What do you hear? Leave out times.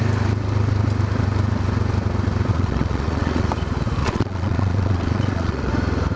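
Engine of a 2013 Honda CB500X, a parallel twin with a Staintune exhaust, running under way on the move.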